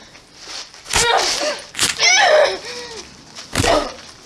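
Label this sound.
punch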